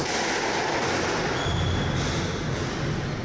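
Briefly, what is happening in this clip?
Thuds and a few short squeaks echoing around a squash court while no rally is being played.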